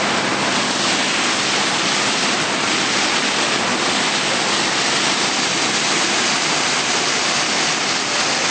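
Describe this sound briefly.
Muddy flash-flood water rushing down a steep stone gully and drain in a steady, loud torrent.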